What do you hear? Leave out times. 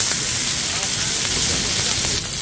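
Beef steak frying on a hot round griddle plate: a steady sizzle.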